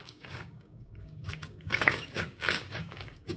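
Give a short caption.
Clear slime being squished and stretched by hand, giving bursts of sticky crackling and popping clicks with a few short pauses.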